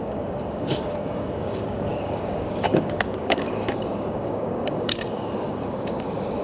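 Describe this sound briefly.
Small plastic drone and hard carrying case being handled.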